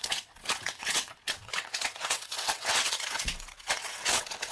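Clear plastic bag crinkling and crackling as it is handled and pulled at close to the microphone, a dense run of crackles with a couple of low bumps.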